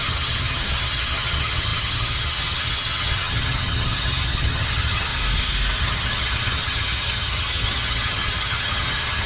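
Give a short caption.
Oxy-fuel cutting torch hissing steadily as it cuts through the steel at a semi-trailer's axle end, over a steady low rumble.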